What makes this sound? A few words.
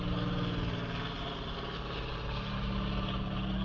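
engine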